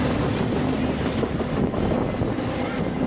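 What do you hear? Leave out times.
Intermodal freight train cars rolling past close by, with a steady rumble of wheels on rail.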